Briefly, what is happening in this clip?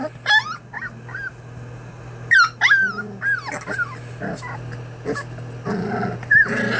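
English springer spaniel puppies play-fighting, with a string of small growls and high-pitched yips and squeals coming in short, irregular bursts.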